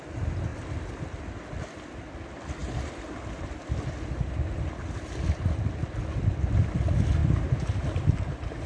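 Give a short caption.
Wind buffeting the microphone in uneven gusts, over the steady hiss of a flowing river.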